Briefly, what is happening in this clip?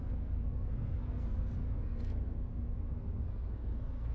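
Engine of an open-top double-decker tour bus running, heard from the upper deck, with a steady low rumble.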